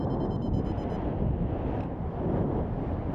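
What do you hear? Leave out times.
Airflow of a paraglider in flight rushing over the camera microphone: a loud, steady wind noise with small swells and dips.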